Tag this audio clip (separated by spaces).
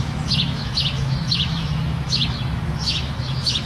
bird birds birdsong tweet twitter